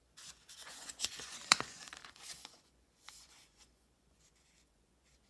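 A page of a children's picture book being turned: paper rustling for about two seconds with a couple of sharp snaps, followed by a single brief tap.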